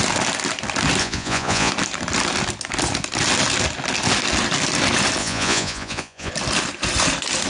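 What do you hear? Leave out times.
Plastic LEGO parts bag crinkling as it is opened and handled.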